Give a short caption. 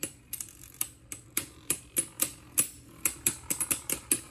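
Beyblade Burst spinning tops clashing in a plastic stadium: rapid sharp clicks of the tops striking each other and the stadium floor and wall, over a steady spinning whir.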